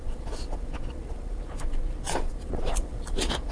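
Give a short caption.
Close-miked eating sounds: a person chewing with wet mouth clicks and smacks.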